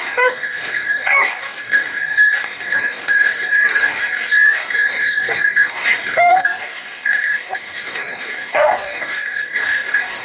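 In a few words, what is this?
dog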